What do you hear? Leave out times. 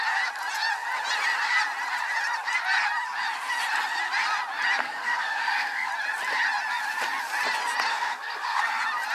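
A huge flock of snow geese calling overhead: a dense, unbroken mass of overlapping honks with no gaps.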